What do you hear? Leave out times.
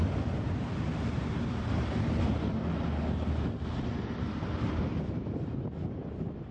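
Wind buffeting the microphone over the low rumble of a container freight train rolling past.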